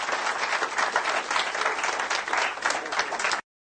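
Applause from a small gathering, many hands clapping together, cutting off suddenly near the end.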